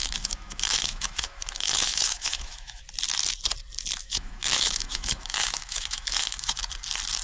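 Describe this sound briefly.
Dried clay figures coated in nail polish being squeezed and kneaded by hand, the hard shell crunching and crackling as it breaks up into soft clay. The crackling comes in rapid, irregular clusters.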